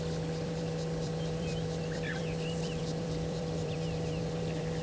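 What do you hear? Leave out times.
Steady electrical hum with scattered short bird chirps and faint insect ticking from the surrounding bush.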